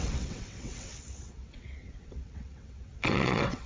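A short, loud fake fart noise near the end: one rapid rasping, flapping burst lasting under half a second.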